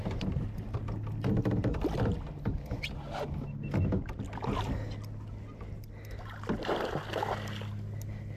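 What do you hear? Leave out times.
Scattered knocks and clicks of gear being handled on a kayak while a hooked redfish is played, over a steady low hum.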